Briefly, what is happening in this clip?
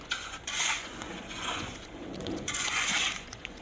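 Metal shovels scraping and scooping volcanic ash off a concrete rooftop.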